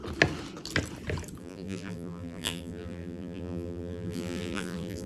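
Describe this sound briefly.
Close-miked chewing of crunchy tacos, with crisp crunches and bites scattered throughout.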